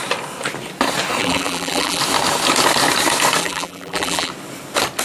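Handling noise: rustling thick with rapid clicking for about three seconds, then a few separate sharp clicks near the end.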